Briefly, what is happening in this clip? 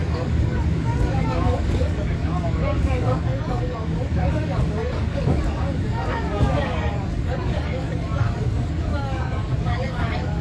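Steady low rumble of a Peak Tram funicular car running on its track, heard from inside the car, with passengers talking over it throughout.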